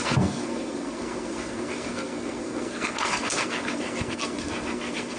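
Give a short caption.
A dog panting in two spells, each ending with a thump.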